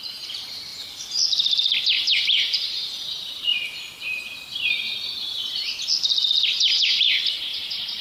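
A songbird singing two phrases a few seconds apart, each a rapid high trill followed by quick down-slurred notes, with softer twittering between them.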